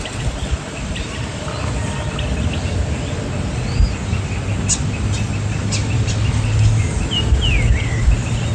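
Evening outdoor ambience: scattered faint bird calls and chirps, with a short run of quick high chirps a little past the middle, over a low steady hum.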